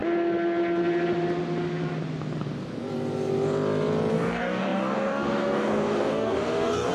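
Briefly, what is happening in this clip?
Racing motorcycles running hard on track, engines accelerating through the gears: the engine note climbs, drops back at each upshift and climbs again, over and over. Early on the sound is quieter and steadier.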